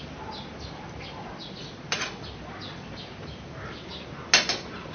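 Metal spoon and fork clinking against a ceramic plate while eating: a sharp clink about two seconds in, then two or three louder ones near the end. Under them, a bird chirps over and over in short, quick calls.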